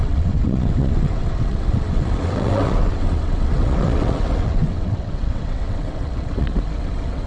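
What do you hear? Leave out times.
2020 Subaru Outback's flat-four boxer engine running at low speed with tyres rolling over a rutted dirt track, a steady low rumble picked up on the hood.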